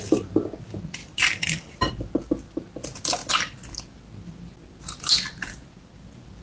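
Eggs being cracked and their shells pulled apart over a glass mixing bowl: faint crackling clicks in a few short bursts, the sharpest about five seconds in.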